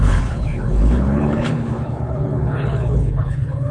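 Lowered cars' engines and exhausts rumbling as they crawl out over a curb, loudest in the first second, with voices from the crowd mixed in.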